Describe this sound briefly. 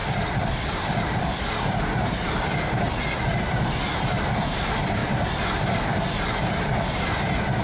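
Passenger train hauled by an EP1M electric locomotive approaching and passing close at speed.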